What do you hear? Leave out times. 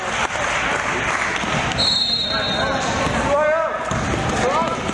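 Basketball game in a gym: the ball bouncing on the hardwood floor over and over, with voices echoing around the hall.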